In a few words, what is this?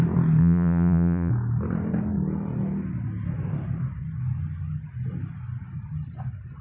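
engine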